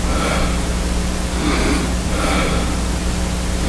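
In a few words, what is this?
breathing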